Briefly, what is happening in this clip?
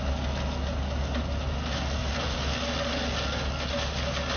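Fendt 716 Vario tractor's six-cylinder engine running steadily under load while the McConnell 8085tt flail hedge cutter's head shreds hedge branches.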